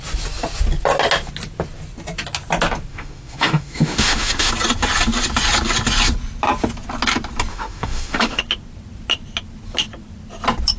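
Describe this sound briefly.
Hand-tool bench work on a spruce block: scattered wooden knocks and clicks as sticks and tools are handled and set down on the workbench.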